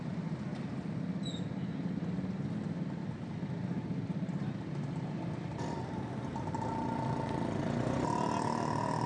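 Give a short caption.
Vehicle engine idling with a low steady rumble.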